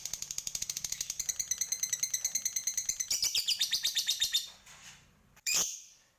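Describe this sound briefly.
Lovebird giving a long, unbroken, very rapid high chattering trill, the 'ngekek panjang' prized by keepers in a fighter bird.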